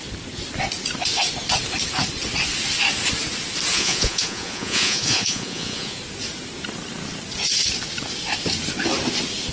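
Pomeranian puppy moving about close to the microphone: a scattered run of short clicks and rustles, the sharpest about seven and a half seconds in.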